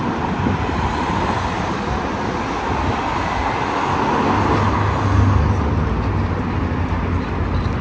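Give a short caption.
City road traffic at a busy intersection: a steady hum of car engines and tyres.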